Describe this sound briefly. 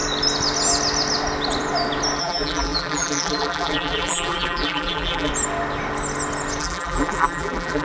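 Small birds singing repeatedly with short high chirps and trills.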